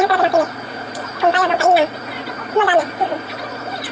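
Muffled, wordless vocal sounds from a woman with her mouth full while eating, in three short wavering bursts.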